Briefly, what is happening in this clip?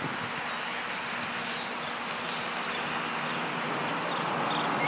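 A pickup truck approaching on the road.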